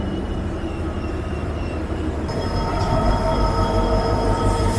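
Passenger train coaches rolling on the rails with a steady rumble. About halfway through it grows louder and a steady, high wheel squeal sets in.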